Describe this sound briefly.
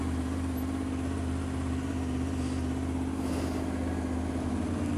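Motorcycle engine running steadily under way, heard from on the bike over a steady rush of road and wind noise.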